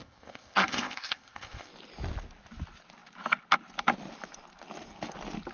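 Footsteps on a dry dirt bank and the handling of a wire-framed yabby net: scattered short clicks, rattles and rustles, a few of them sharp.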